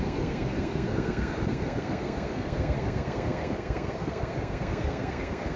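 Ocean surf washing steadily onto a sandy beach, with wind noise on the microphone.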